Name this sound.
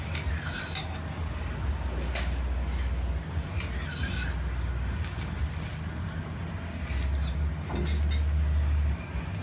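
spatula scraping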